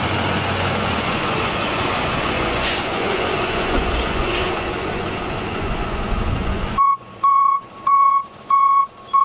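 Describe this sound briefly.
Medium-duty flatbed rollback truck's diesel engine running as it drives up.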